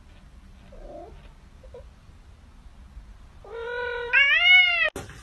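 Kitten mewing: two faint short mews, then near the end a loud, long drawn-out meow that holds steady and then rises and falls in pitch, as its plush toy is pulled away from it.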